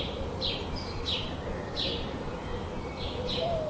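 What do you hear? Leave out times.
Colored pencil shading on paper.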